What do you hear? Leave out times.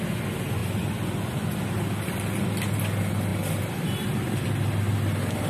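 Street traffic of motorcycles and cars: small engines running and passing in a steady drone.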